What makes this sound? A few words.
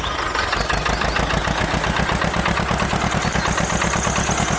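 tractor engine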